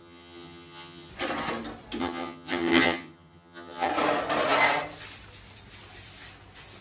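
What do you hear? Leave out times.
Short-handled straw broom sweeping a tiled floor.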